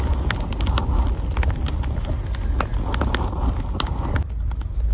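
Open wood fire crackling, with irregular sharp pops over a steady low rumble.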